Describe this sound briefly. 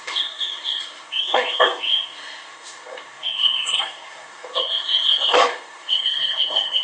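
Bar clamps and 2x10 boards being handled.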